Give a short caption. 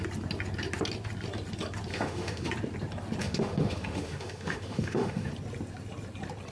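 Hand-cranked wooden cam toys turning: irregular clicks and knocks of the wooden cams, followers and crank, with a few louder knocks, over a steady low hum.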